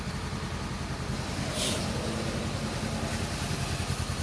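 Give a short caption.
Honda CB500X's parallel-twin engine idling steadily.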